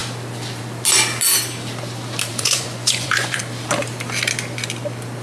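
An egg cracked against the rim of a stainless steel pot: two sharp taps about half a second in, then scattered small clicks as the shell is broken open and the whisk touches the metal.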